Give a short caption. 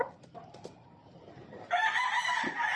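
Gamefowl roosters crowing.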